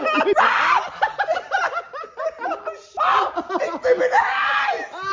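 A man laughing in rapid short bursts and screaming, with a long loud yell from about three seconds in.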